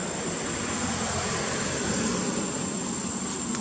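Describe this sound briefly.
Outdoor ambience.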